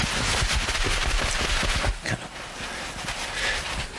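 Cloth microwavable neck wrap handled and squeezed close to the microphone: quick crackly rustling and scratching for about two seconds, then softer rustling.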